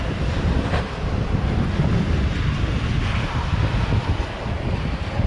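Wind buffeting the microphone as a steady low rumble, with the wash of sea surf behind it.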